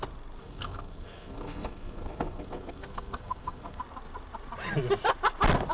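A man laughing in a run of short, quick bursts, about four a second, breaking into a louder outburst near the end.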